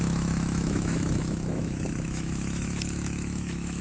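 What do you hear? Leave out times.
SYM Trackrunner quad bike's engine running as it is ridden over rough ground. The engine note rises and falls with the throttle, and the sound swells and fades as the quad drives away and comes back.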